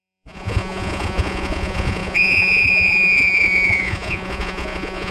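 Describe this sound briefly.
A whistle blown in one long, steady blast that dips in pitch as it stops.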